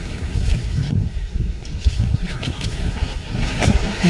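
Wind buffeting the microphone and choppy sea water washing against a small wooden outrigger boat, with a couple of light knocks and a louder surge of wind and water near the end.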